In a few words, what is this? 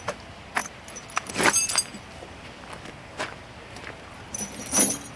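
tire chains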